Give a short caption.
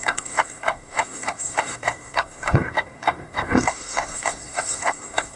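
Clock ticking.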